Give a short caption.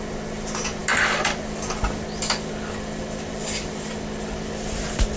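Scattered light clicks and scrapes from handling a room heater's metal reflector and its glass heating tubes as their end caps are pressed into the clips.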